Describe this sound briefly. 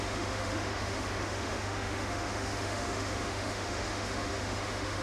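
M62-type diesel locomotive (PKP Cargo ST44) idling, its two-stroke V12 diesel giving a steady low hum under an even hiss.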